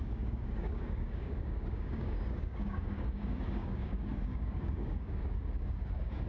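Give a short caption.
Freight train's steel gondola cars rolling past close by: a steady, loud rumble and clatter of wheels on the rails.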